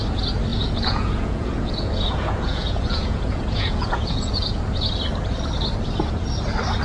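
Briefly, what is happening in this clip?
Birds chirping in many short, high calls over a steady low rumble of background noise.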